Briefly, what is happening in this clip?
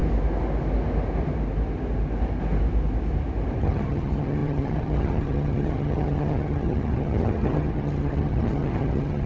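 Running noise inside a Yokohama Municipal Subway 3000S car with Mitsubishi IGBT-VVVF control, travelling at speed through a tunnel. Wheels rumble steadily on the rails, with occasional clicks and knocks from the track.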